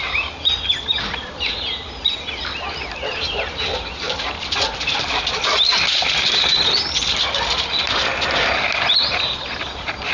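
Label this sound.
birds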